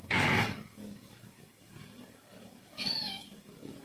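A short, loud thump-like noise about a third of a second in, then, about three seconds in, a kitten meows once, a brief, quieter, high call.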